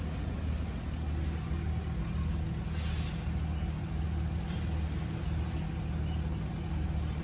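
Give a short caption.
Freight cars of a passing manifest train, tank cars and covered hoppers, rolling through a grade crossing.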